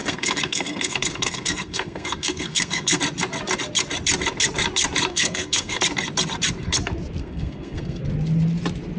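Small hand plane shaving the bark and wood off a stick for a walking stick, in quick repeated rasping strokes, about three a second, that stop about six and a half seconds in.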